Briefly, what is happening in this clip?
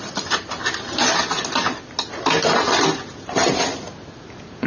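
Crinkled cardboard packing filler rustling and crackling as a hand digs through it in a cardboard box and slides a glider wing out.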